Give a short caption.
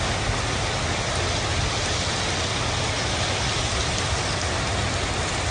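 Heavy rain falling steadily on a street, a constant even hiss of a downpour.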